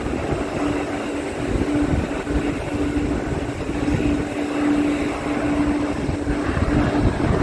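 Aircraft engine running with a steady hum, its noise growing a little fuller in the second half.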